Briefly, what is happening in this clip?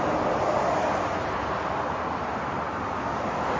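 Road traffic going by.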